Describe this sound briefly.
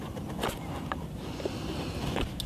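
Brisa Hiking 75 bushcraft knife cutting into a hard, horn-like branch knot on a wooden stick: a series of sharp cracks and snaps as the blade bites and chips break away, about eight in all.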